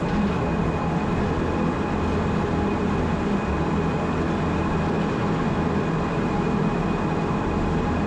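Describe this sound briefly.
Electric cogwheel rack train of the Gornergrat railway running downhill, heard from aboard: a steady rumble of wheels and rack with a constant whine from the drive.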